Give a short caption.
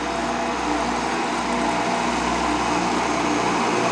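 Cat CB-534D vibratory asphalt roller running steadily, its diesel engine droning over a deep bass hum.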